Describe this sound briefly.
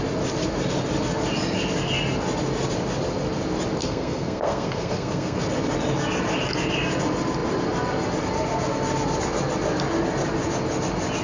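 Green crayon rubbing back and forth on paper, a faint steady scratchy shading sound, with a few sharp little clicks along the way.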